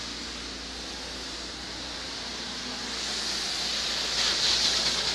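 Citroen 1.6 HDi four-cylinder turbodiesel idling steadily, just restarted after a new timing belt and coolant pump and running well. It gets louder about three seconds in, heard close to the open engine bay.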